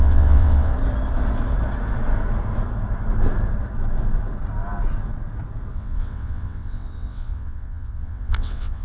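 Engine and road noise heard from inside a moving vehicle: a deep engine drone that drops away about half a second in, then tyre and road noise fading as the vehicle slows. A few sharp clicks near the end.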